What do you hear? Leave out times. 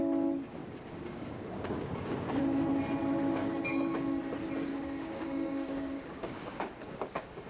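Alco RS11 diesel locomotive's multi-note air horn sounding a short blast.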